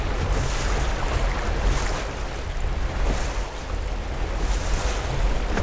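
Motorboat underway at trolling speed, about 3.5 miles an hour: a steady low engine drone under loud, rushing wind noise on the microphone and water washing past the hull.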